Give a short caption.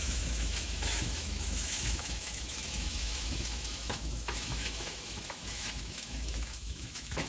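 Meat sizzling on the grill of a disposable foil-tray charcoal barbecue, a steady hiss with small crackles.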